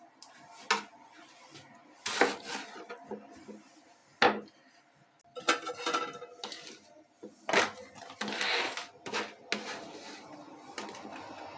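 Kitchen knife knocking and scraping on a plastic cutting board while a tomato is diced and the pieces are moved into a plastic tub. Separate sharp knocks a second or two apart, with a brief silent gap near the middle.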